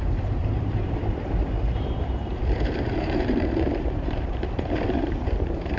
Cl., Bogotá, Colombia - Los Monjes Park
In this ambience you can hear a neighborhood park in an afternoon in Bogotá, there are a lot of birds chirping, you can hear a someone walking with a wheeled suitcase through asphalt, people talking, dogs barking, and since it is near an avenue you can hear car engines and car horns.
Región Andina, Colombia, 27 May 2021, 17:30